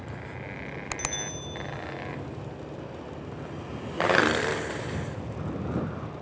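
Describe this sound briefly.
Small motorbike engine running steadily at low road speed, with wind and road noise.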